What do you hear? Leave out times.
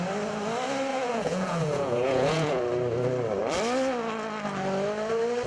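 World Rally cars' 1.6-litre turbocharged four-cylinder engines, an M-Sport Ford Fiesta RS WRC among them, revving hard past at speed. The engine pitch repeatedly climbs and drops through gear changes, with a few sharp cracks.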